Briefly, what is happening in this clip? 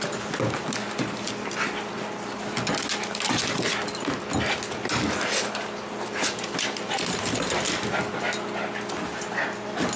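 Two small dogs play-fighting: whining and panting mixed with scuffling of paws and bodies on a cushioned bed, coming in irregular bursts of short sharp noises.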